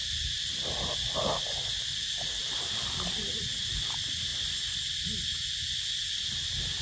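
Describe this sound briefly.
Steady high-pitched chorus of insects, with soft rustling of dry leaves and a young monkey chewing and handling a mango close by.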